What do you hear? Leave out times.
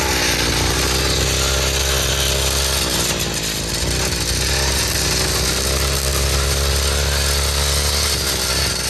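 Backpack brush cutter's small engine running as it cuts grass, its pitch rising and falling as the throttle is worked.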